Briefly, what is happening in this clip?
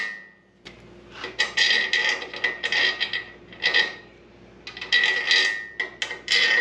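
Cordless drill boring holes through metal.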